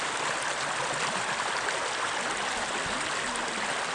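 Shallow creek rippling over rocks: a steady rush of running water.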